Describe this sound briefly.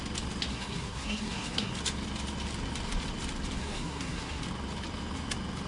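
Heavy truck engine running steadily.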